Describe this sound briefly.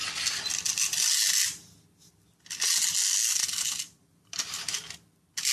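Clockwork spring mechanism of a plastic wind-up toy car.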